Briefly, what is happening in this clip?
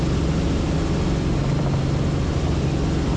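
Helicopter in flight: a loud, steady drone of engine and rotor with a strong constant low hum.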